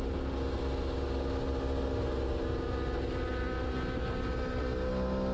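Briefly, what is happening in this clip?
Aprilia Tuono V4 1100 Factory's V4 engine running while riding.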